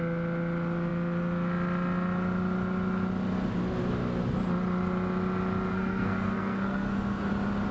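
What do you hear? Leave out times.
Triumph GT6+ straight-six engine heard from inside the cabin, cruising at steady revs.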